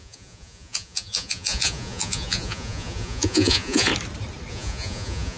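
Light plastic clicks and taps as toy utensils, a plastic spoon and fork, are handled and set down on a table: a quick run of about eight sharp clicks, then a brief soft scraping shuffle about three and a half seconds in.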